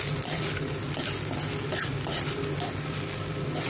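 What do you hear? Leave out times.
Egg fried rice sizzling in a nonstick pan as a metal spatula stirs and tosses it, with frequent light scrapes and clicks of the spatula against the pan over a steady frying hiss.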